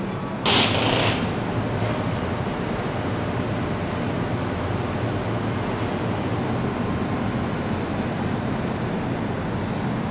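Car assembly plant floor noise: a steady machinery hum and rush, with a short loud hiss about half a second in.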